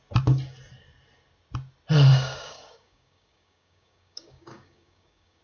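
A few sharp clicks, then a long breathy sigh from a man about one and a half seconds in, followed by two faint clicks.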